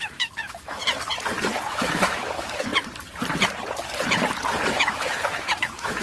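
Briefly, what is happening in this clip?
American coots calling: a dense run of short, repeated calls, the aggressive calls given in fights.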